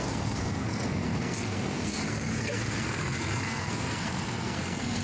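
Road vehicles moving slowly past, a coach bus and a minibus, giving a steady engine and traffic rumble. A short sharp sound stands out about two and a half seconds in.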